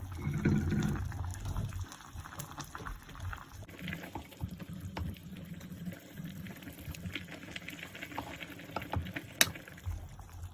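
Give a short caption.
Goat meat broth bubbling in a ceramic pot, with a few sharp knocks of a utensil against the pot.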